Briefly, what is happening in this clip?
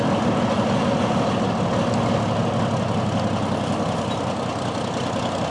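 Northwest 80D crane's engine running steadily under the operator's control.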